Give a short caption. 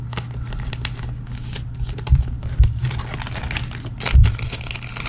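Thin clear plastic penny sleeves crinkling as trading cards are handled and slid into them.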